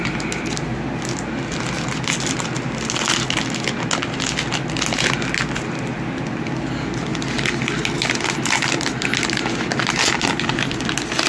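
Foil wrapper of a Panini 2020 Legacy football card pack crinkling as it is handled and torn open. The crinkling comes in two spells, one about two and a half seconds in and a longer one from about seven and a half seconds in.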